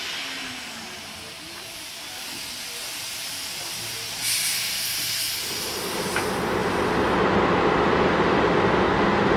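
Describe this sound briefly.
Steam locomotive hissing steam.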